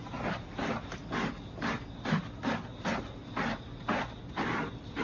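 A hand-held scrub brush rubbing back and forth through a dog's wet, soapy coat, in quick, regular scratchy strokes, about two to three a second.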